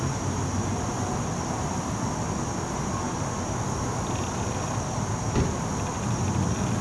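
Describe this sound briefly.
Steady, high-pitched insect chorus.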